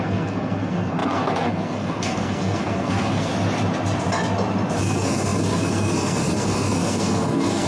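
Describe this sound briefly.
Belt-driven industrial dough mixer running with a steady hum and occasional metal knocks as it works a batch of wonton dough.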